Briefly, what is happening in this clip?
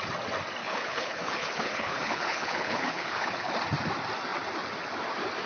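Steady rushing wash of river water as sailing boats slip past close to the bank.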